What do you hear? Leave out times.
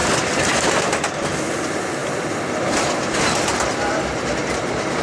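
Inside a moving bus.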